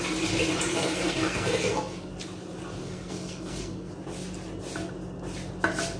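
Water running from a kitchen tap, shut off about two seconds in. Then a steady low hum is left, with a light knock near the end.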